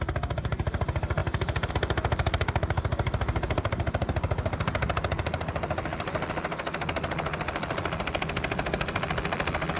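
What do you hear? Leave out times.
Helicopter flying low overhead, its rotor making a steady, rapid chopping.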